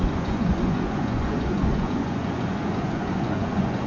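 Steady background noise, an even hiss with a low rumble underneath, unchanging throughout.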